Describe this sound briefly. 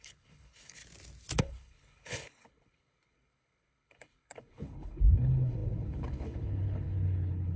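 Protective plastic wrap rustling and tearing off a new Bentley's steering wheel, with scattered clicks and one loud thump.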